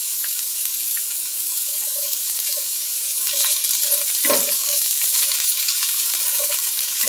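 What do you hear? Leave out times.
Zucchini pieces sizzling in a hot oiled frying pan with potatoes, a steady high hiss.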